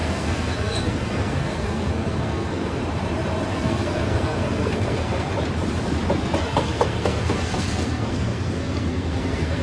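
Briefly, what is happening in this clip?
Freight train of autorack cars rolling past close by.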